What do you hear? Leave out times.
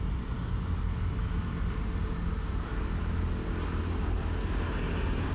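A low, steady engine hum that holds evenly throughout, with no rise or fall.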